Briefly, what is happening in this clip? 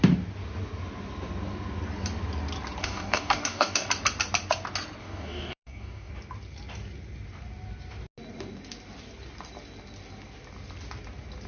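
Metal kitchen utensils clinking.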